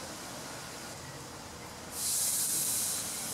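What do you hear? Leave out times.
Air blown through a two-stroke blower's fuel line and in-tank fuel filter in three short hissing puffs, a flow test that shows the filter is not clogged.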